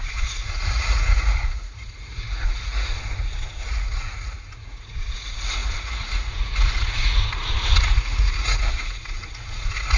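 Wind buffeting the microphone of a moving action camera, a gusty low rumble, over the hiss and scrape of skis carving on groomed snow, loudest about eight seconds in.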